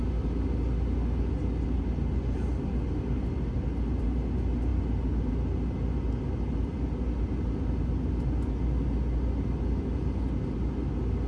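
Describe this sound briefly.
Steady cabin noise inside an Airbus A321 airliner.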